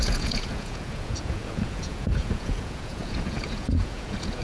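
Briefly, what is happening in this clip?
Water splashing and sloshing as a hooked bass is grabbed and lifted by hand in shallow water.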